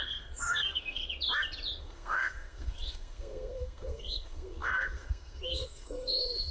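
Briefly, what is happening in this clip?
A busy mix of bird calls: many short, sharp chirps and higher whistled notes.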